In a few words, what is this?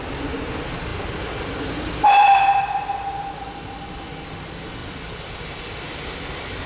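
steam train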